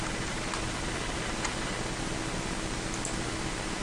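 A handful of faint, irregularly spaced computer mouse clicks over a steady background hiss and low hum.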